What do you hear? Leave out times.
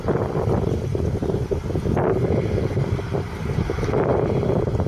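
Deutz-Fahr 5660-HTS combine harvester running, its 6.1-litre six-cylinder diesel giving a steady low drone with irregular knocks and clatter over it.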